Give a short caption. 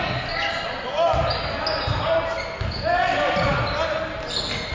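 Basketball game in a gymnasium: a basketball dribbling on the hardwood floor among the shouts and chatter of players and spectators, echoing in the hall.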